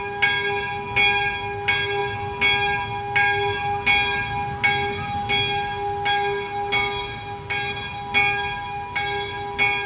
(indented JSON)
{
  "title": "Longsdorf, Tandel, Luxemburg - Longsdorf, Ermitage, bells",
  "date": "2012-08-07 12:00:00",
  "description": "An der Longsdorfer Ermitage an einem windigen Sommer Tag. Der Klang der 12 Uhr Glocken.Im Hintergrund Kinderstimmen.\nAt the Longsdorf Ermitage on windy summer day. The sound of the 12 o clock bells. In the background voices of childen.",
  "latitude": "49.90",
  "longitude": "6.21",
  "altitude": "303",
  "timezone": "Europe/Luxembourg"
}